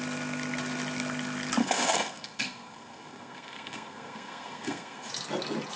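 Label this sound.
espresso machine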